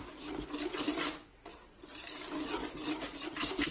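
Wire whisk scraping and rasping rapidly around a stainless steel bowl as it mixes dry flour, sugar and cocoa powder, with a brief pause about one and a half seconds in.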